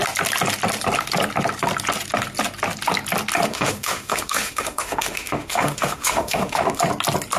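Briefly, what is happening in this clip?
Balloon whisk beating runny cake batter in a plastic bowl.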